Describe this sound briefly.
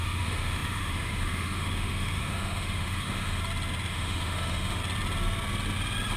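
Suzuki V-Strom's V-twin engine running at low road speed.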